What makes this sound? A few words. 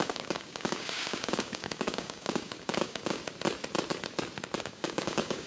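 firework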